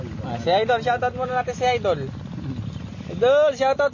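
People's voices talking and calling out in two stretches, the second about three and a half seconds in, over a steady low rumble.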